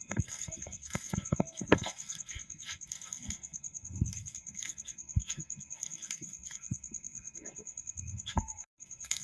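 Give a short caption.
A cricket trilling steadily at a high pitch, with scattered sharp clicks and taps as an onion is peeled and sliced over a steel plate.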